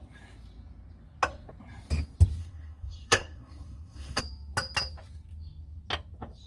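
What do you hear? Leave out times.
Ratchet and socket working the bolts of the driveshaft's centre carrier bearing.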